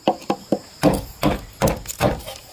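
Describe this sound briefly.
Wooden mallet striking a wood chisel, chopping a mortise into a timber beam.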